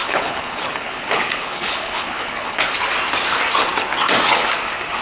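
Dogs play-wrestling: scattered scuffs and taps of paws and claws on the floor, with a sharper thump about four seconds in.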